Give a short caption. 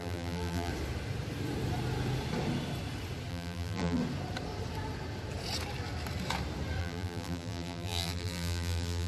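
A small plastic toy garbage truck being handled and pushed across the floor, with a few short plastic clicks and scrapes over a steady low hum.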